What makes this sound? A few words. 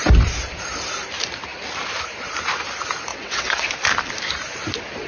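aerosol spray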